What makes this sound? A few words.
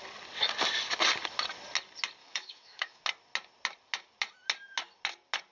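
hammer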